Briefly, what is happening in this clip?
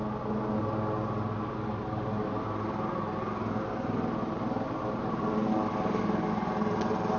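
Helicopter running on the ground with its rotors turning: a loud, steady engine-and-rotor drone that grows slightly louder.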